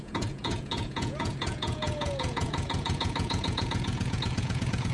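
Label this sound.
tractor engine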